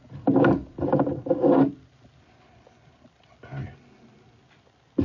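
Packaging handling noise: a black padded sleeve slid off a wristwatch on its plastic display stand, with rustling and scraping. A cluster of three quick bursts comes about half a second in, then a smaller one past the middle and a short one near the end.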